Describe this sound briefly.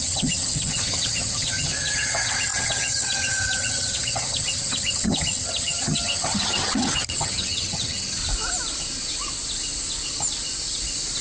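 Field ambience of insects: a steady high-pitched drone with fast ticking chirps, plus a few short bird whistles.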